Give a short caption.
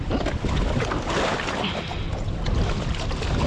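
Wind rumbling on the microphone aboard a small open fishing boat, with irregular rustles and knocks as a wet net full of jellyfish is hauled and handled.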